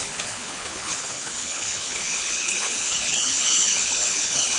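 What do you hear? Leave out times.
Electric motor and gearbox of a 1/12-scale MN-91 Land Rover Defender RC crawler whining as it drives through mud and wades a shallow stream, with water splashing around its wheels.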